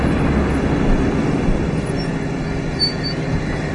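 Minibus engine running and its tyres on the road as the bus drives up and pulls in, a steady low rumble.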